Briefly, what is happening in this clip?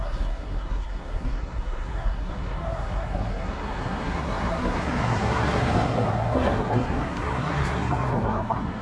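Road traffic heard from a moving bicycle: passing cars and engines over steady wind rumble on the microphone.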